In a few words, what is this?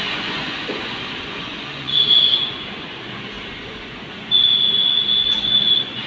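traffic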